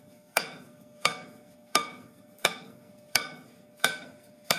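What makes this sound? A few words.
hammer on anvil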